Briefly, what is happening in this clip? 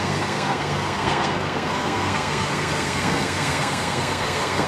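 Caterpillar demolition excavators running steadily while a high-reach demolition arm breaks into a concrete apartment block, with frequent clattering and crunching of concrete and metal debris.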